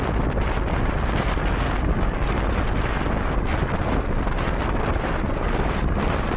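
Wind buffeting the microphone of a moving motorcycle: a steady, loud rush of noise.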